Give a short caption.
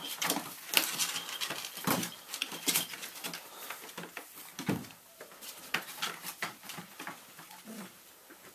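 A litter of cockapoo and cocker spaniel puppies playing together, whimpering and giving short yips amid scuffling and knocks as they clamber over each other and their toys in a plastic pool.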